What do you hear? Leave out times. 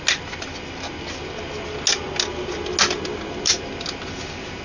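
Small plastic and metal clicks and taps of a JVC GR-D725 miniDV camcorder being taken apart by hand: a small screwdriver on screws, case panels coming off and parts set down on a wooden table.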